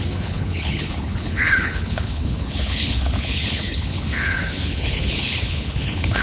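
A bird calling three times, short calls about two and a half seconds apart, over a steady low outdoor rumble.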